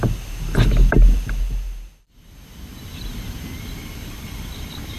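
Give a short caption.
Fishing kayak on calm water: water lapping and knocking against the hull over a steady low rumble, in three short clips cut together.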